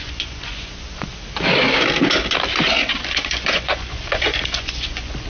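Rustling and handling noise: a burst of rustling about one and a half seconds in, then a run of sharp clicks and small knocks as objects are moved about on a desk.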